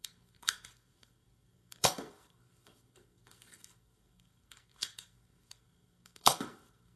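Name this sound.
toy dart blaster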